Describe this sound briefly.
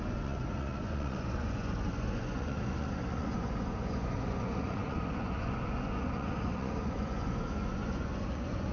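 Engine-driven welder on a service truck running steadily at idle, with the rushing flame of a torch preheating the cold steel of a cracked excavator stick before welding.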